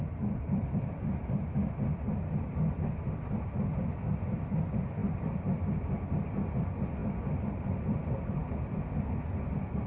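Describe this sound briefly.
Ty42 steam locomotive running under steam, heard from its tender: a rapid, steady pulsing of exhaust beats mixed with wheel and rail noise.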